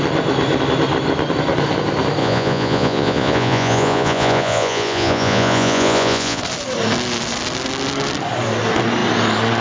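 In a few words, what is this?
truck engine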